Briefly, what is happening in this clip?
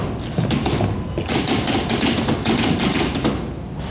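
Typewriter being typed on: quick runs of key strikes in four bursts, with short pauses between them.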